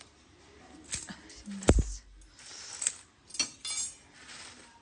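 Roasted maize cobs and their charred husks being handled at a wood fire: scattered knocks and clinks, one heavy thump about two seconds in, and a quick run of crackling ticks later on.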